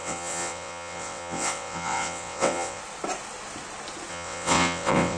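A spatula scraping fried onion and spices out of a nonstick frying pan into a pot of red cabbage, with light scrapes and taps. About four and a half seconds in come two sharp knocks as the frying pan is set down on the glass-ceramic hob.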